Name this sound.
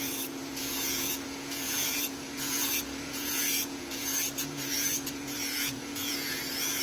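nail file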